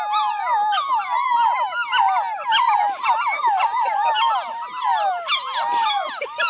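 A litter of puppies howling together, many overlapping howls rising and falling in pitch, with one long drawn-out howl near the start.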